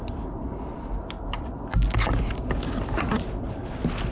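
Plastic connectors and wires of a Yamaha Banshee wiring harness being handled and unplugged: a scatter of small clicks and rattles, with a sharp snap about two seconds in and another about a second later.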